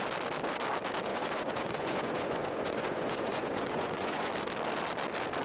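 Wind buffeting the microphone together with road and engine noise from a vehicle driving along at road speed: a loud, steady rush with frequent small crackles.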